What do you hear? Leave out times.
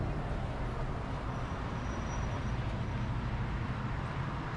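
Road traffic on a city street: a steady low rumble of vehicle engines running.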